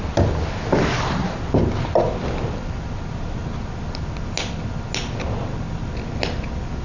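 Small sewing scissors snipping about eight times, in short sharp clicks at an uneven pace, clipping into the curved seam allowance of a shirt collar stand.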